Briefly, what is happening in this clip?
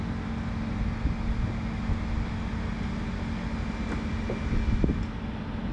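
Steady mechanical drone from a motor held at a constant speed.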